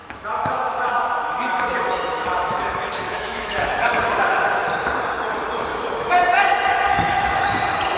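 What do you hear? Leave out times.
Indoor futsal game on a hard court: the ball thuds as it is kicked and bounces off the floor, while players shout and call to each other, all echoing in the large hall.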